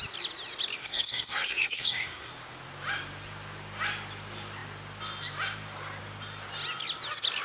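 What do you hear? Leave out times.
Wild birds calling in bursts: many rapid, high chirps and a few harsher squawks, coming and going throughout.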